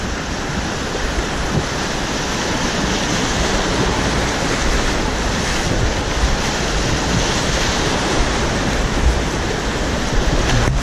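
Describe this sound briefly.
River rapids rushing and churning around an inflatable kayak, with water splashing against the boat now and then and wind noise on the microphone.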